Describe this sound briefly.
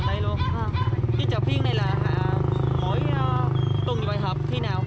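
People talking.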